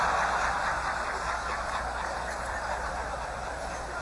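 Audience laughing and applauding in a large hall after a joke's punchline. The sound is at its fullest at the start and slowly dies away.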